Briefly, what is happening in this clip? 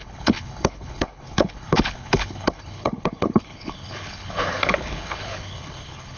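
A knife chopping on a wooden cutting board.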